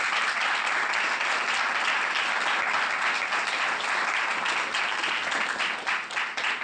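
Audience applauding steadily, the clapping thinning to scattered claps near the end.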